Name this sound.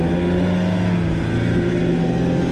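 snowmobile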